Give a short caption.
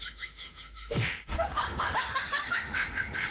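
A comic beating: a thump.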